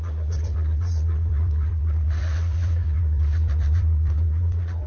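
A hand scratching and rubbing a young Kangal's coat on its neck and chest, with soft dog panting, over a steady low hum.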